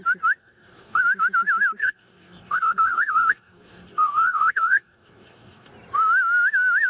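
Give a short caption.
Nestlings begging.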